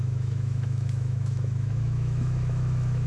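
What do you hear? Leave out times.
A small off-road vehicle's engine running steadily as it drives along a grassy trail.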